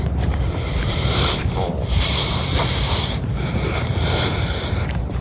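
A person breathing close to the microphone: faint, rhythmic breaths about every second and a half.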